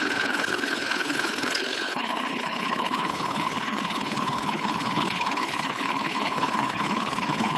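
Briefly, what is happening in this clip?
Homemade scroll saw running: its DC motor whines steadily while the crank drives the blade up and down through a PVC sheet.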